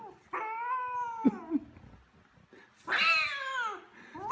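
Frightened kitten yowling in drawn-out calls: one about half a second in, a louder one about three seconds in that falls in pitch, and another starting near the end.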